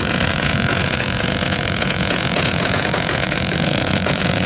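Several ATV engines running and revving hard under load as the quads plough through deep water and mud.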